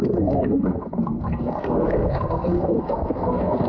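Muffled underwater rumbling and gurgling as heard through an action camera's housing beneath the surface, with short wavering low tones running through it.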